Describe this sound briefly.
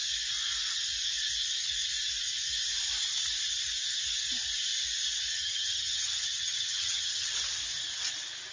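Insects droning steadily in a high, even buzz, with a low rumble underneath and a few faint clicks.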